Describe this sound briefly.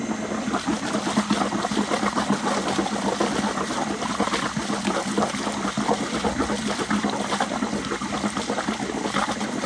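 Gas from a beer tank bursting through a blow-off hose into a bucket of liquid.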